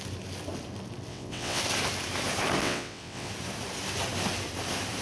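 Woven plastic feed sack rustling as it is shaken and opened over a sack-holder stand, with one sharp loud flap about two and a half seconds in, over a steady low hum.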